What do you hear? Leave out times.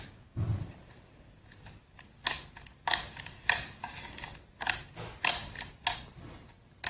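Pink fluffy slime being squished, poked and stretched by hand, giving irregular runs of sticky crackling and clicking pops.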